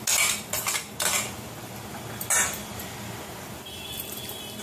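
A steel spoon scrapes and clinks inside a steel mixer-grinder jar and against a steel mixing bowl as ginger-garlic-chilli paste is emptied out. There are several quick scrapes and clinks in the first second and a half, then one sharp clink about two and a half seconds in.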